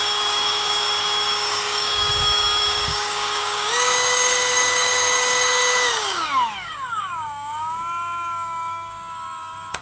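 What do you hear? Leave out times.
Parkside Performance PPFBSA 12 A1 brushless rotary tool switched on with a click and running with no bit or load.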